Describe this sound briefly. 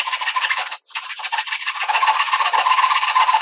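Hand saw cutting through a thick wooden blank, in several stretches of steady sawing, each cut off abruptly.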